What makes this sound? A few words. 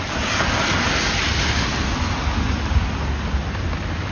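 rain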